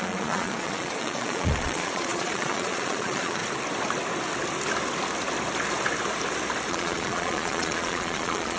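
Creek water running steadily over rocks and through a small gold sluice box set in the stream. A single low thump about one and a half seconds in.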